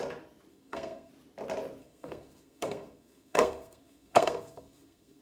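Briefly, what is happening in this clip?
Whole chili peppers dropped one at a time into a plastic colander bowl, each landing with a short hollow knock.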